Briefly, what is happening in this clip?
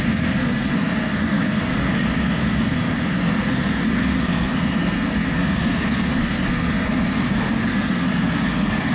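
Steady low drone of an inflatable bouncy castle's electric blower fan running continuously.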